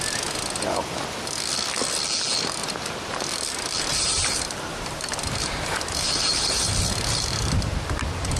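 Fixed-spool reel on a feeder rod being wound in several short spells, a mechanical whirring and ticking, as a hooked fish is played. A single sharp click near the end.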